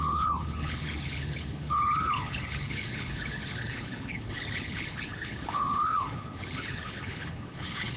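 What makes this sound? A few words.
bird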